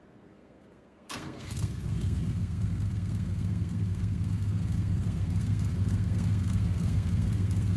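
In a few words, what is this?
engine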